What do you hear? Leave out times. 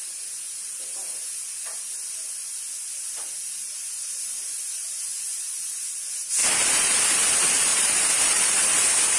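Pressure cooker on a gas stove letting out steam: a steady high hiss.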